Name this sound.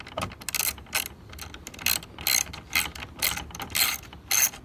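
ratchet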